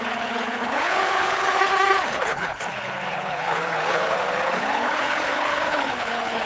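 Small multirotor drone's electric motors and propellers buzzing, recorded by its onboard camera. The pitch steps up about a second in, drops steeply around three seconds as the drone dives, then climbs again near five seconds and eases back.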